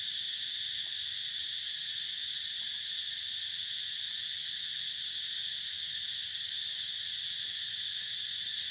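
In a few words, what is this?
insects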